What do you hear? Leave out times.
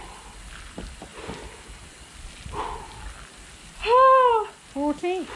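A woman's vocal sounds of exertion during a dry-land backstroke exercise.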